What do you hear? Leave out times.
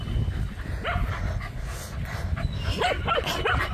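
A dog barking in short, pitched barks.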